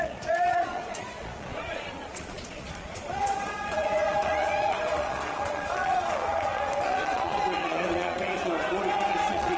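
Crowd of spectators at a swim race shouting and cheering, with many overlapping long drawn-out yells. A loud burst of shouts comes right at the start, and the cheering swells about three and a half seconds in and keeps up.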